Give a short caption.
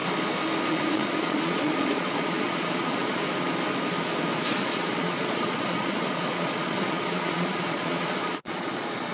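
Steady whir and hiss of running machinery in a 35mm film projection booth, from the film platters and the booth's ventilation.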